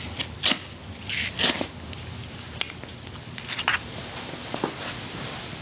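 Ferro rod scraped hard with its striker several times in quick succession, sharp rasping strikes throwing sparks to light the denatured alcohol in an alcohol stove; a click and a few more short scrapes follow a couple of seconds later.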